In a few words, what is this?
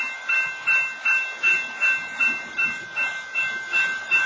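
crossing bell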